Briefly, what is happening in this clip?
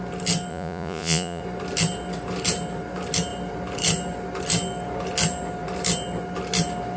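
Sawmill band-blade sharpener running: its electric motor and grinding wheel give a steady whine.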